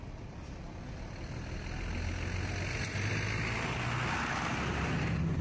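Light cab-over truck driving past close by: its engine and tyre noise grow louder over the first few seconds, peak about five seconds in, then drop off sharply.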